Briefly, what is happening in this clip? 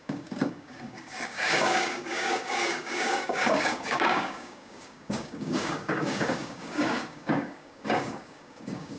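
Plywood panels sliding and scraping across a wooden workbench in irregular strokes, with sharp knocks as boards are set down.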